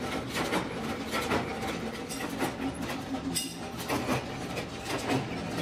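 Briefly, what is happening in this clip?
Belt-driven mechanical flywheel power press punching steel sprocket blanks.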